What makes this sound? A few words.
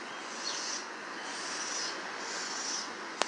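bird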